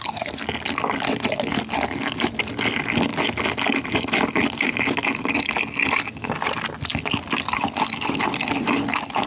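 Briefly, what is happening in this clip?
Close-miked eating of sauced chicken and fire noodles.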